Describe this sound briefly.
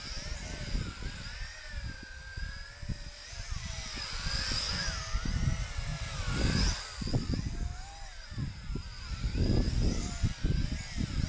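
Tarantula X6 quadcopter's motors and propellers whining, the pitch wavering up and down as it manoeuvres.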